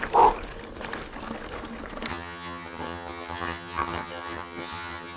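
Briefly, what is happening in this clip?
Mountain bike riding uphill on a dirt trail, heard from a chest-mounted camera: steady tyre and riding noise with small rattles and clicks from the bike.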